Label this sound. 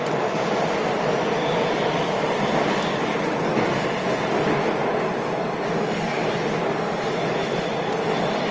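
subway train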